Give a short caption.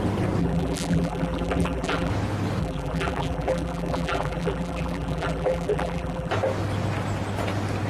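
Raindrops dripping onto a hard surface.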